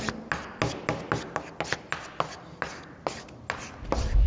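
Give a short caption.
Chalk striking and scraping on a blackboard as letters are written.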